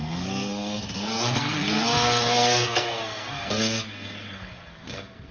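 Motocross dirt bike engine revving and accelerating across the track, loudest around two and a half seconds in, with a short blip of throttle a little after four seconds, then fading as the bike rides away.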